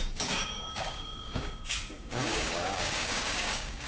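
Thin black plastic trash bag crinkling and rustling as hands dig through it, starting a little past halfway. Earlier, a faint steady high ringing tone sounds for about a second and a half.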